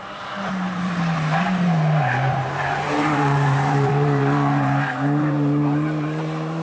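Hillclimb race car's engine getting louder as the car approaches. Its note drops about one and a half seconds in, then holds and climbs slowly as it pulls up the hill.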